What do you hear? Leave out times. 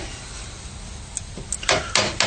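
A mallet striking a chisel that chops small blocks out of an ash spoon blank.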